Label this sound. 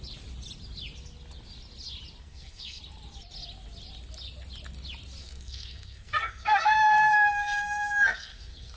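rooster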